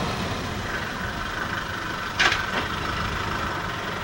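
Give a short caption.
Steady outdoor background noise with a faint engine hum.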